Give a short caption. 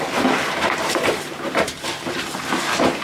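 Sheets of drawing paper rustling and sliding as they are handled and laid out on a wooden floor: a run of short, irregular rustles and soft slaps, over a low steady hum.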